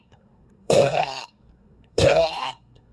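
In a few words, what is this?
beatboxing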